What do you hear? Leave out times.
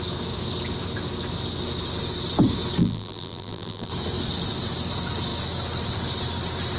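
A screwdriver tip digging and scraping at driftwood, with a few short sharp scrapes.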